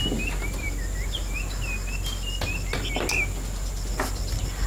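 Small birds chirping over and over in short notes that slide up and down, with a few sharp clicks about three seconds in.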